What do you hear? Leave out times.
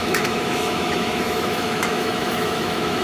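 A steady appliance hum with a couple of light clinks as a metal measuring cup tips gelatin mixture into an aluminium mold.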